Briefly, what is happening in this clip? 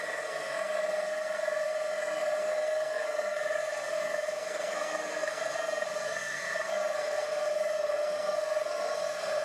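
Proxxon PD 250/e mini lathe running while a twist drill held in the tailstock chuck bores a through-hole in a spinning metal nut blank.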